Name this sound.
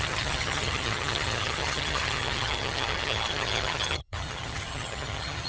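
rushing water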